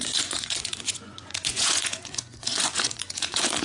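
Foil Pokémon TCG booster pack wrapper crinkling in the hands as it is torn open, in irregular bursts of crackle.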